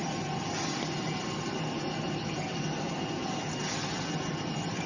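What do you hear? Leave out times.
Steady mechanical hum of a running vertical form-fill-seal packing machine.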